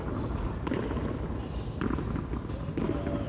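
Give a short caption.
Hand-pelota rally.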